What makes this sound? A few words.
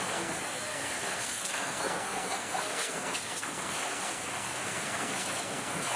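water spray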